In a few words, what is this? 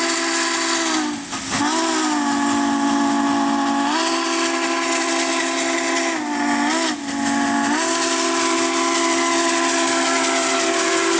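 steam whistle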